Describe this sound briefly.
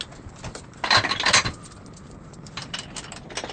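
Steel rack brackets clanking, rattling and scraping in irregular knocks as they are handled and fitted onto a wooden post.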